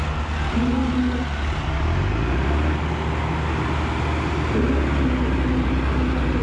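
Diesel tractor engines running hard under load in a tractor tug-of-war, a steady, loud low drone with a fainter tone above it that comes and goes and shifts slightly in pitch.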